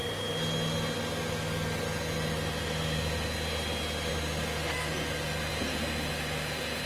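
Anycubic Chiron 3D printer running as a print gets under way. Its motors and cooling fans make a steady mechanical hum with a faint high whine.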